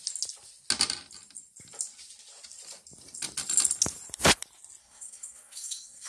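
Uneven knocks, taps and rustling as a small Yorkie puppy is handled and scrambles on a towel against a wire-mesh pen, the loudest knocks about one second and about four seconds in.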